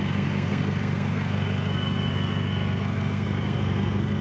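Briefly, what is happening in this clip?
Off-road vehicle engine running at a steady speed.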